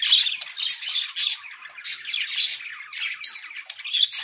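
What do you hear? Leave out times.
A flock of budgerigars chattering and chirping continuously, many voices overlapping.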